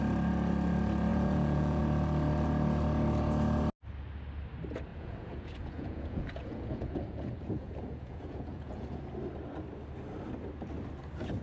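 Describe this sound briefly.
Suzuki DF2.5 four-stroke outboard running steadily under way.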